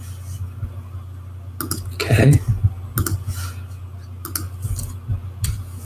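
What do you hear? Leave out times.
Scattered clicks from a computer mouse and keyboard while a link is copied and pasted.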